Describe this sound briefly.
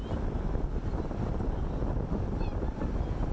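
Steady, loud roar of rushing water, as from a nearby waterfall or cascade, heavy in the low end and even throughout.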